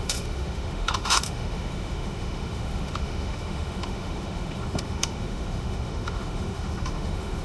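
A few light metallic clicks and clinks of bolts and clamp hardware being handled and fitted at a motorcycle handlebar: a couple about half a second in, two more around four and a half seconds in, over a steady low hum.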